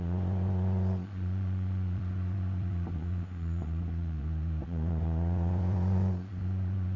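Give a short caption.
Mitsubishi Colt CZT's turbocharged 1.5-litre four-cylinder heard through the exhaust, pulling up through the gears in town. The pitch climbs in several short pulls and falls back at each gear change.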